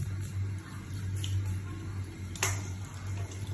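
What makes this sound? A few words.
sink tap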